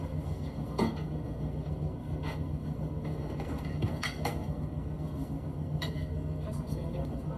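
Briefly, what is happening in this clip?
A steady low hum from a running kitchen appliance. Over it come about half a dozen sharp clicks and knocks of a glass jar, a spoon and a plate being handled on a kitchen countertop.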